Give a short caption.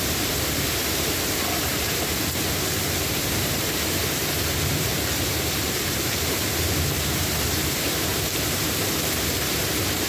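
Steady rain falling, an even hiss. A deeper low rumble swells up a few times.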